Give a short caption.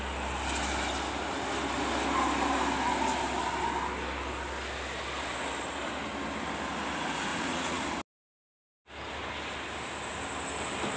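Large coach buses going by on a highway: a steady traffic rush that swells as each bus passes and eases off again, three passes in all.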